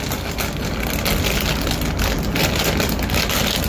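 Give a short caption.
Packaging of a model train car being handled and opened.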